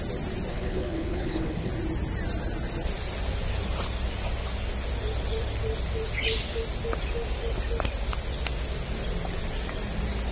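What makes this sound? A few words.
insects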